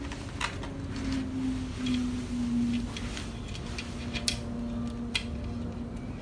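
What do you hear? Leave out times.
Paper banknotes rustling and small sharp taps and clicks as rolled notes are pushed by hand into the slot of a plastic piggy bank, over a steady low hum.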